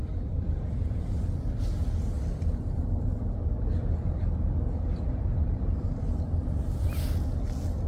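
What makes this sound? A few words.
container ship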